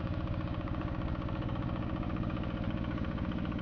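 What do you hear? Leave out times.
Yanmar TF85 single-cylinder direct-injection diesel engine of a walk-behind hand tractor running steadily with the throttle opened up.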